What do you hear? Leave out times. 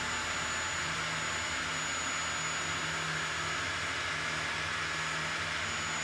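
Bosch GSB 550 corded impact drill running at full speed, drilling into a weathered wooden log.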